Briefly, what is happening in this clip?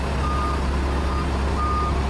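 Aircraft tow tractor's reversing alarm beeping steadily at one pitch while the tug backs up with a helicopter in tow, over the low drone of its engine.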